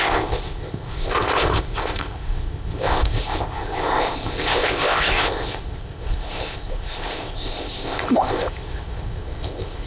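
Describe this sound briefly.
Rustling and scuffing as a large bream is handled out of a bucket at the water's edge, in irregular bursts, with a few sharp knocks.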